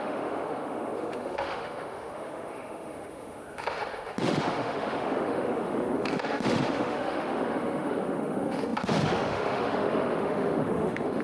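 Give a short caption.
Aerial fireworks display: shells bursting with sharp bangs over a dense, continuous crackle of bursting stars.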